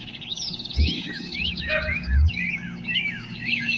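Songbirds singing in the background: overlapping quick whistled slurs and chirps and a short rapid trill, fairly faint. There are two soft low thuds, about a second in and again near the middle.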